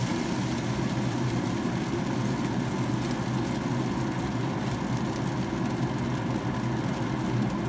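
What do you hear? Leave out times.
A steady low hum, with a plastic spatula scraping and tapping against a non-stick frying pan while fried rice is stirred.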